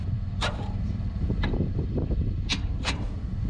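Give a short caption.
Sharp metal clinks and clanks from hitching a trailer: the tongue jack's crank turning, and the coupler, safety chains and cable being hooked at the pickup's hitch. They come over a steady low rumble of the pickup idling.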